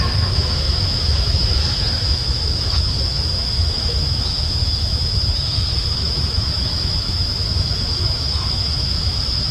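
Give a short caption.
Outdoor insect chorus: a steady high-pitched drone holding one pitch throughout, over a continuous low rumble.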